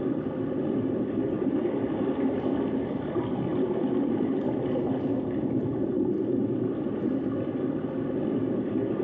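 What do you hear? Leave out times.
Recorded sound of ocean surf played over the theatre sound system.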